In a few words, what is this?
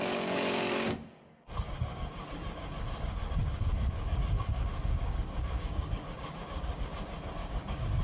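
small engine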